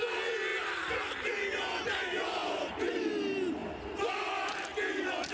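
A group of voices chanting and calling out together, loud and continuous, with many voices overlapping.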